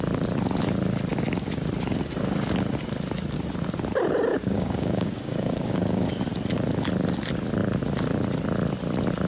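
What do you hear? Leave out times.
Cat purring steadily, a continuous low rumble.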